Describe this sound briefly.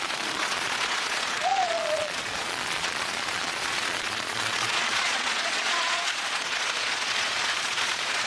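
Hurricane rain falling steadily on pavement, with a few short high vocal sounds from a small child.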